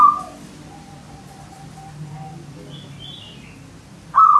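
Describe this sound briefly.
Zebra dove (local Javanese perkutut) singing.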